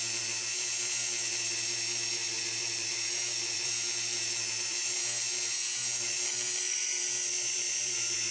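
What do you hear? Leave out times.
Dremel rotary tool running at a steady speed with a buffing wheel and fine compound, polishing guitar frets: an even, unbroken whine.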